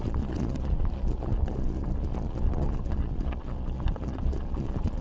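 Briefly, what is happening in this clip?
Wind buffeting the microphone of a bike-mounted camera on a road bike under way, with rumble from the road and frequent small rattles.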